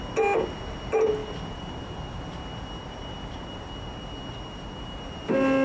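Stepper motors on a CNC-converted benchtop milling machine jogging the table at slow jog speed to line the cutter up: two brief buzzes about half a second in, then a steady buzz of nearly a second near the end, followed by one more short one.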